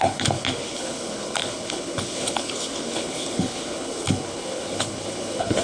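Kitchen prep sounds while steamed-bun dough is made by hand: a scatter of light knocks and clicks, the loudest about a third of half a second in, with soft squishing in between.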